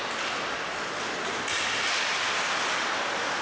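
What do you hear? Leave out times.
Ice hockey play in an indoor rink: a steady scraping hiss of skate blades on the ice, with a few sharp knocks of sticks or puck.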